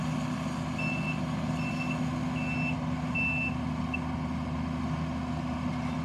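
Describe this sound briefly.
Takeuchi TL8 compact track loader's diesel engine running steadily as the machine works.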